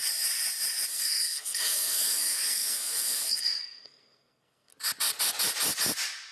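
Compressed-air blow gun blasting into the air-inlet filter of an air impact wrench to clear out crud. A long loud hiss ends about three and a half seconds in with a brief thin whistle as it tails off, then after a short pause a second, choppier blast of about two seconds.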